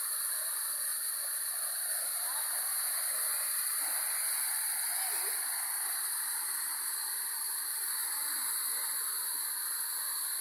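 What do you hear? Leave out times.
Waterfall pouring down rock into a pool.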